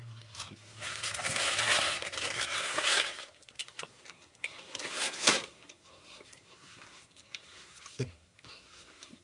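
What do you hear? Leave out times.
Close-up chewing of crispy seasoned French fries with the mouth closed.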